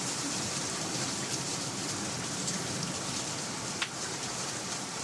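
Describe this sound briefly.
Heavy thunderstorm rain falling steadily, a downpour just beginning to ease.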